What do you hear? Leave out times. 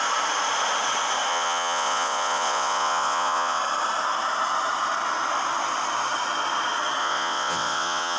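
Camping gas stove burner running with a steady hiss.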